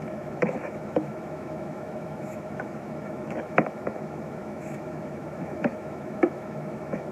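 Scissors snipping the corners off a sewn fabric face mask: about half a dozen short, sharp snips at irregular intervals, over a steady background hum.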